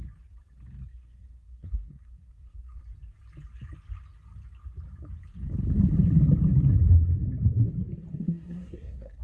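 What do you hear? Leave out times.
Muffled low rumbling of water sloshing against a phone's microphone while it records underwater.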